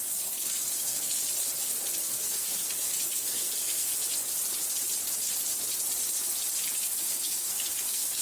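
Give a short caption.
Heavy rain falling steadily in a thunderstorm: a constant hiss with many fine drop ticks, and no thunderclap standing out.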